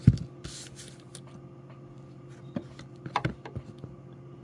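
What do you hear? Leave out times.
Scattered handling clicks and knocks.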